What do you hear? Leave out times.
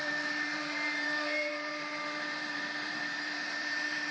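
Air-cooled spindle of a 4-axis CNC router running with a steady high whine as its cutter carves a wooden log turned on the rotary axis, over a constant rasping hiss of wood being cut.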